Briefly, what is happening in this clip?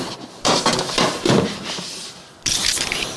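Cardboard and plastic packaging of a trading-card box being handled and opened: several short bursts of rustling, scraping and small knocks with pauses between, as the outer box comes off the tin and the inner card box is lifted out.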